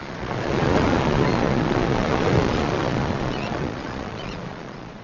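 Surf washing onto a beach. It swells about half a second in and fades out near the end.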